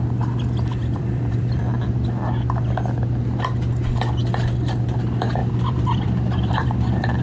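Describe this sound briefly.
Pomchi dog chewing and gnawing a red rubber gorilla chew toy: irregular clicks and crunches of teeth working the rubber.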